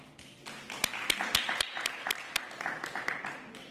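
Audience applauding: many hands clapping, with a few loud single claps standing out. It builds about a second in and thins out near the end.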